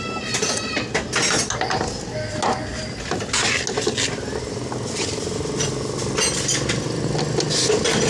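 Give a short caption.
Scattered sharp metal clicks and taps of hand tools working on a car door hinge.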